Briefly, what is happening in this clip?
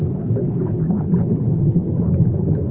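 Aquarium water bubbling and gurgling steadily, with many small bubble pops throughout.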